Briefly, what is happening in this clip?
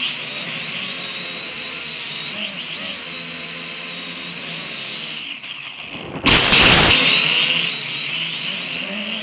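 Small quadcopter drone's electric motors and propellers whining, picked up by its own onboard camera.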